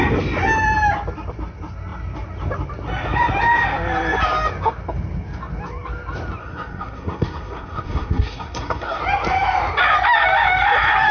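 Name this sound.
rooster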